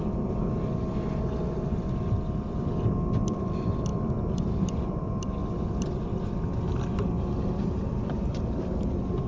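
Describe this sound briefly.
A boat's engine running steadily: a constant low rumble with a steady hum.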